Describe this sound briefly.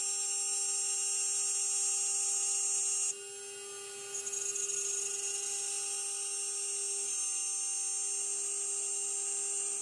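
CNC router spindle at 12,000 RPM driving a 3 mm carbide endmill through 1/2-inch polycarbonate: a steady high-pitched whine with cutting hiss.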